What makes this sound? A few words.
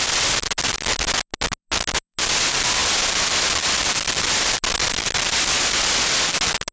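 radio static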